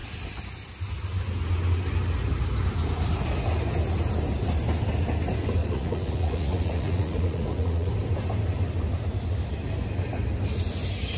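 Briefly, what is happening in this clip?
Double-stack intermodal well cars rolling past close by.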